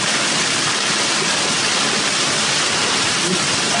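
A steady, even hiss, like rushing water or static, with no change in level.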